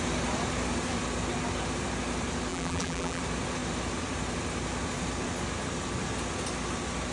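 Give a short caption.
Heavy diesel truck engines idling: a steady, unbroken low hum.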